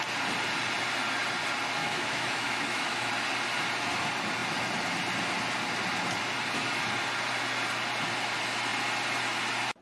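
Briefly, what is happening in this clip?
Automatic pouch filling and sealing machine running: a loud, steady mechanical noise with a constant low hum.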